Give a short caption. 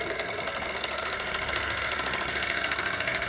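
Small SunnyTech hot-air Stirling engine running at speed.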